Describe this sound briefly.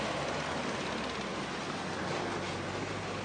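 Steady road traffic noise with vehicle horns honking now and then.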